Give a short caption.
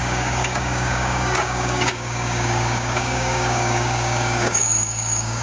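New Holland LX465 skid steer loader's engine running, its note rising and falling with the work, with many sharp clanks and knocks of metal as the bucket batters and lifts an old wood-fired boiler.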